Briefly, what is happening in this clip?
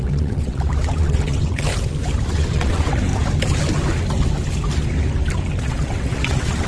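Wind buffeting the microphone as a steady low rumble, with irregular splashes and washing of water along the hull of a small wooden sailing dinghy under way.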